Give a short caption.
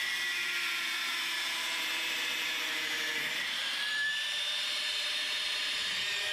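Mains-powered angle grinder cutting into the hardened shackle of a Litelok X3 lock, which has fused ceramic under its coating.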